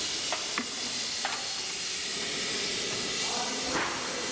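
A steady loud hiss, like escaping steam or air, with a few sharp clicks in the first second and a half and another near the end.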